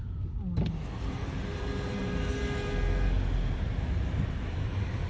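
Car cabin road noise on a rain-wet highway. About half a second in, the noise of tyres on wet road and passing traffic swells suddenly and stays loud as the side window is opened.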